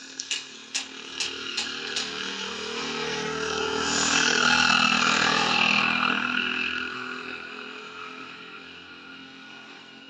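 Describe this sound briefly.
A motor vehicle passes on the road.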